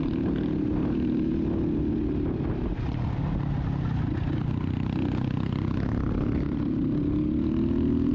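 Engine of a Crossfire Cross X 250 SE dirt bike running under way along a road. Its pitch rises over the last two seconds as it speeds up.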